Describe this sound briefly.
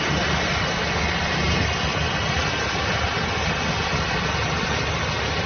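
Several tractor diesel engines running together under heavy load, a steady dense engine drone, as the chained tractors tow a semi-trailer truck bogged in soft mud.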